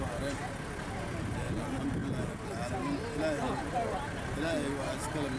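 A man speaking into a handheld microphone, over steady low background noise.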